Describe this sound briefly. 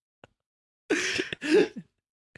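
Short vocal reactions from men.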